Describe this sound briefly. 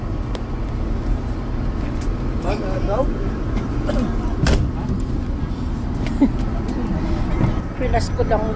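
Steady low rumble of a bus's engine heard inside the passenger cabin, with a few sharp knocks.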